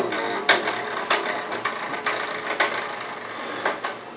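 Slackened strings of a semi-hollow electric guitar clicking and rattling against the frets as the tuning keys are turned down and the strings are pressed onto the neck: a series of irregular clicks, with a faint string tone dying away in the first half-second. The strings are being loosened until they no longer make a tone.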